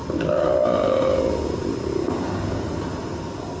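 A man's drawn-out, low, wordless vocal sound, like a hesitation hum, fading away over about two seconds, followed by a single soft click.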